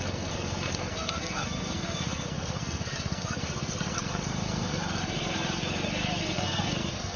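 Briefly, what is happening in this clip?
A pack of motorcycles running close together, their engines a steady hum under a crowd of men shouting.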